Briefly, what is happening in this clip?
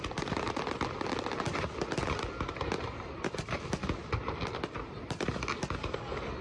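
Fireworks display: a dense, continuous barrage of many rapid bangs and crackles with no let-up.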